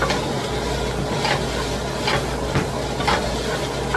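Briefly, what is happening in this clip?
Wooden spatula stirring shredded red cabbage and pork in a nonstick skillet over a gas flame: a few short scrapes and taps against the pan over a soft steady sizzle.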